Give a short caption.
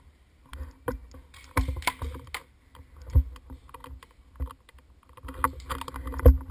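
Paintball markers firing: sharp pops in bursts, mixed with knocks and rumble from the gun-mounted camera being handled.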